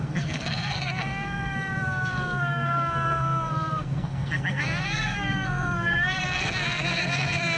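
A female cat yowling while a tomcat mounts and neck-grips her during mating: long drawn-out calls, first one held call slowly falling in pitch, then a wavering call that rises and holds, then another long call near the end.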